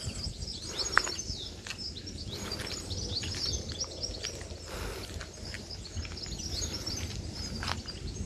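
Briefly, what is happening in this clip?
Outdoor birdsong: many short, high chirps and calls from several birds, over a steady low rumble.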